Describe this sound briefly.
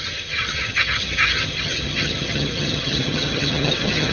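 Electric-converted BMW 320i rolling along and picking up speed: tyre noise on the asphalt and wind grow steadily louder, with no engine note.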